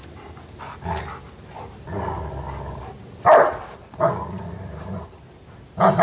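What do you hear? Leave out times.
Two large curly-coated dogs play-fighting: a dozen or so short, sharp barks at irregular intervals, with low play growls in between.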